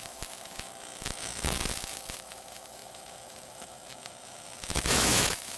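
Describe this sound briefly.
Static from a wireless camera's radio link.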